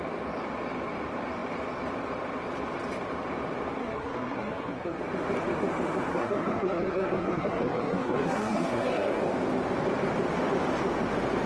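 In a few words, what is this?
diesel locomotive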